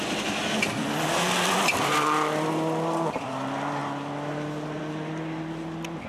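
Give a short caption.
Subaru Impreza rally car's engine at full throttle on a loose forest stage, its pitch climbing as it comes past loudest with a spray of gravel and mud.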